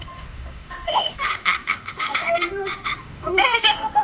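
A person laughing in a run of rapid, evenly repeated pulses, about six a second, after a brief falling squeal; another burst of laughter comes near the end.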